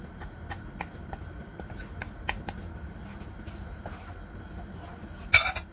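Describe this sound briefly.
Curry sauce cooking in a non-stick frying pan as it is poured in and stirred with a wooden spatula.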